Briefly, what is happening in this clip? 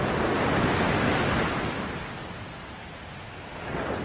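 Small waves breaking on a sandy beach and washing up the shore.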